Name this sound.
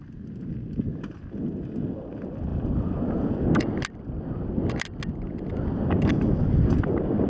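mountain bike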